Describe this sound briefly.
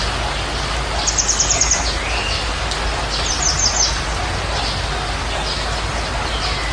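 Water cascading over rocks in a small waterfall, a steady rushing, with songbirds singing over it.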